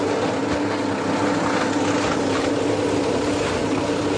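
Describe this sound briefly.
Homemade plastic shredder running steadily, a constant loud machine hum with a droning tone.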